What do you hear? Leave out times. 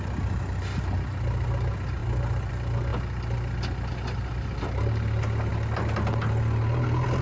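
Diesel engines of a JCB 3DX backhoe loader and tractors running, the engine note stepping up and down as the machines work.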